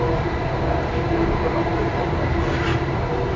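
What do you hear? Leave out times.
Delhi Metro train running, heard from inside the car.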